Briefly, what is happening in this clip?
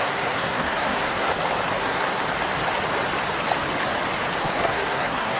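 Creek water cascading over rock ledges below a small waterfall: a steady, unbroken rush of white water.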